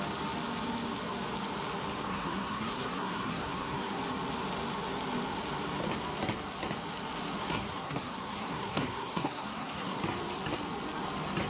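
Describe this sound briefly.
Breaded cutlets sizzling on a flat-top griddle and food frying in a pan.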